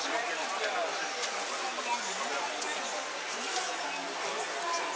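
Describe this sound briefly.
Steady chatter of many people talking at once in a large, crowded hall, with no single voice standing out.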